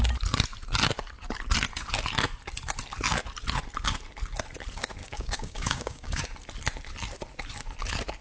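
A border collie crunching and chewing raw asparagus spears, a rapid, uneven run of crisp bites and crunches close to the microphone.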